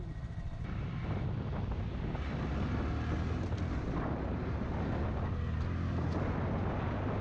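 Honda Grom's 125 cc single-cylinder engine running under way, a steady low drone, with heavy wind rush on the microphone.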